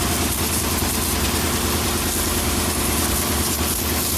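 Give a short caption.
High-pressure washer running steadily: its pump motor hums under the hiss of the water jet striking a combine harvester's spike-tooth threshing drum.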